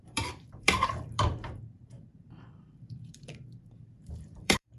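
Stir-fried minced pork and vegetables spooned from a wok onto a plate with a metal spoon: three wet plops and scrapes in the first two seconds, then faint taps of the spoon, and a sharp click near the end.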